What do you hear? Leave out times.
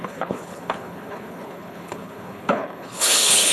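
A cloth rubbing over the steel of Channellock tongue-and-groove pliers, with scattered clicks and knocks as the metal pliers shift on the slab.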